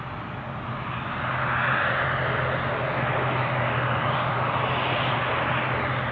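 An ATR 72's twin turboprop engines running as the airliner taxis: a steady low hum under a broad propeller-and-engine roar that grows louder about a second in.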